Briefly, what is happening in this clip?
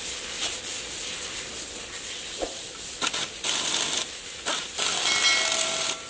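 Steady workshop hum with a few light tool clicks.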